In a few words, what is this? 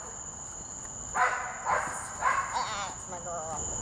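dog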